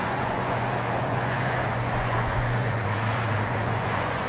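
Steady rushing background noise with a low, steady hum that fades out about four seconds in.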